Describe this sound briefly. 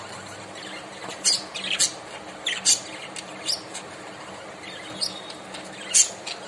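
Pet budgerigars chirping.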